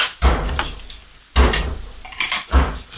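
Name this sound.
thump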